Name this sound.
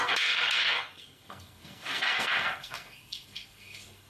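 pencil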